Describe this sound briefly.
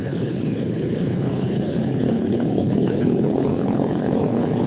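Motor scooter engines running on the move in a group ride, close to the microphone, with rushing wind noise; the engine pitch rises and falls several times as the rider and nearby scooters speed up and slow down.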